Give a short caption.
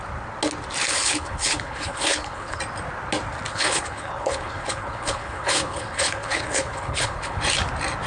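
Survive! Knives GSO-10 fixed-blade knife scraping and chopping bark off an oak log.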